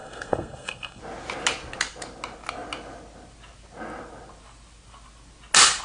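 Small clicks and scrapes of a 1911-pattern pistol, a Springfield Armory Champion Operator .45, being handled for a trigger pull gauge test. Near the end comes one sharp metallic snap as the trigger breaks and the hammer falls on the empty gun.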